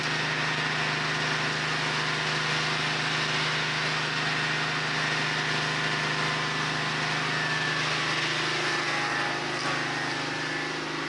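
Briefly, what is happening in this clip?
An engine running steadily: a constant drone with a hiss over it.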